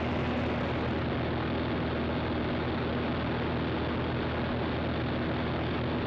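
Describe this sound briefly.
Single-engine piston aircraft's engine and propeller running steadily at cruise power in formation flight, heard loud from the cockpit as a constant drone with rushing air noise.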